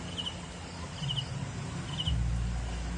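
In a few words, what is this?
cricket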